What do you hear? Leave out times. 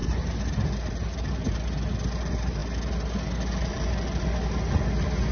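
Old military jeep driving along, its engine running steadily under road and wind noise as heard from inside the vehicle.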